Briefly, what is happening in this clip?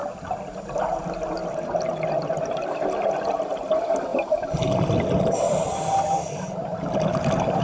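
Scuba diver's regulator breathing, heard underwater.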